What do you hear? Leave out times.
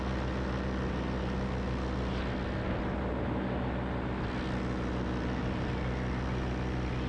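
Paramotor engine and propeller running in flight, heard close up from the pilot's harness.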